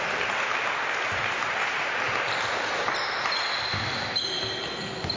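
Basketball bouncing on a hardwood gym court, against the steady noise of the hall during a game.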